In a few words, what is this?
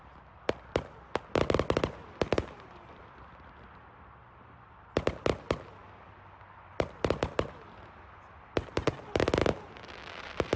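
fireworks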